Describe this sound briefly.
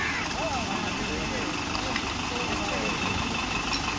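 A truck engine running close by, under the chatter of a roadside crowd.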